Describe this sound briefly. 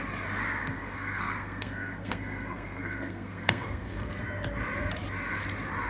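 Crows cawing repeatedly in the background, harsh calls overlapping one another, over a steady low hum. Soft sounds of a hand mixing rice with mashed bhorta on a steel plate.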